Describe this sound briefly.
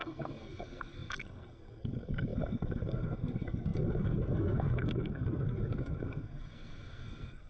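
A scuba diver breathing through a regulator underwater.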